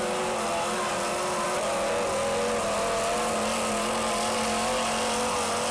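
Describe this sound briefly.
Engines of several dirt-track race cars running loud at once, their notes wavering up and down together.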